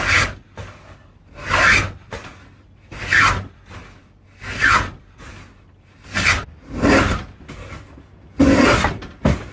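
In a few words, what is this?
plow plane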